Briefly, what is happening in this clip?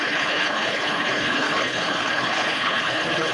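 Steady whir of radio-controlled construction machines' electric motors and hydraulic pumps, mainly a scale Liebherr 956 hydraulic excavator working its arm and bucket, over the constant din of a busy hall.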